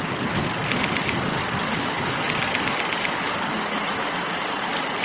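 Steady street noise with traffic, broken by bursts of rapid camera-shutter clicks, about a second in and again in the middle.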